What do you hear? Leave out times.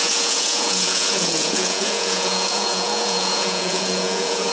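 Helix upright vacuum cleaner running continuously as it is pushed back and forth over a rug to pick up fine dirt: a steady motor hum and air hiss, its lower pitch dipping and rising with the strokes, with a few brief louder hissing surges.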